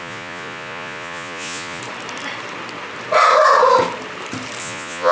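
A dog barks twice, once about three seconds in and again about two seconds later, each bark loud and short.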